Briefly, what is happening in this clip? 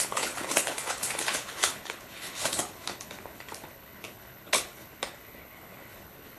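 Scissors snipping open a plastic furikake packet and the wrapper crinkling as it is handled and the bonus sticker pulled out.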